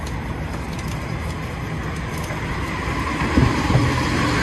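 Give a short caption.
Street traffic noise: a steady low rumble.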